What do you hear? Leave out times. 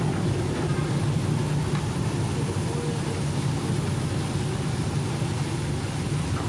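CA-3000 bubble vegetable washer running with onions in its tank: a steady motor hum under the even rush of pumped air bubbling and churning the water.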